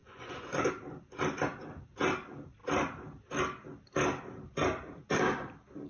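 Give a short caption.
Scissors cutting through several layers of folded fabric.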